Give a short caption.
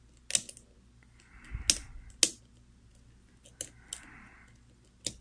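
Single-pin picking of a Falcon lock cylinder with a Peterson Gem hook pick under tension: a scattering of small, sharp metallic clicks at irregular intervals as the pick works the pin stacks.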